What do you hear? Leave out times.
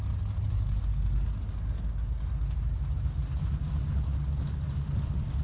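Triple Mercury Racing 1350 twin-turbo V8 engines of a Fountain 47 powerboat running steadily at low cruising speed, a constant deep drone.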